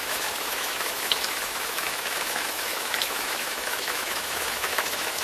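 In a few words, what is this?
bark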